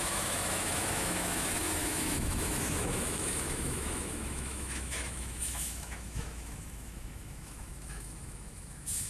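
A diesel truck hauling a container on a trailer drives past, its engine and tyres swelling to their loudest about one and a half to two and a half seconds in, with a couple of clunks from the rig as it goes by. The sound then fades as the truck pulls away, with a short hiss near the end.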